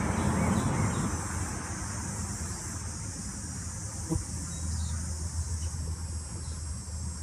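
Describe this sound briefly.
Steady high-pitched insect chorus, such as crickets, over a low steady hum, with a few short chirps scattered through it.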